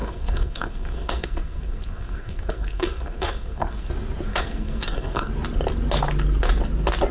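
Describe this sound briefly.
Soft, powdery ice coated in matcha powder being bitten and chewed, a steady run of crisp crunches and crackles.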